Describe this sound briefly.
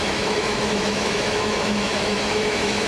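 BNSF diesel locomotive horn sounding as the train approaches.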